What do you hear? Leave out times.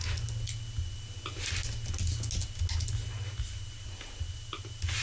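Computer keyboard typing: faint, irregular keystrokes over a steady low hum.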